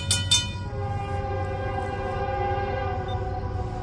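A fast run of sharp ringing strikes stops within the first second. Then a freight locomotive's multi-chime air horn sounds a steady chord, held to the end, over the low rumble of the train.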